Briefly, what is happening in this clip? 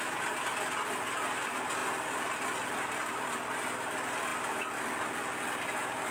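Areca-nut cracking machine running with nuts feeding through it: a steady motor hum under a dense rattle of nuts being cracked.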